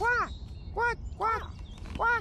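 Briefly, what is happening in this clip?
Duck-like quacking.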